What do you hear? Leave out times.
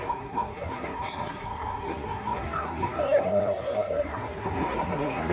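Street tram running along its rails.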